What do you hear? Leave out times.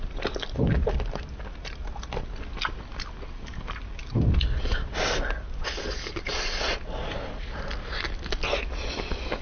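Close-miked eating through a clip-on lapel mic: biting and chewing glazed meat off the bone, with many short sharp clicks and a few dull low thumps.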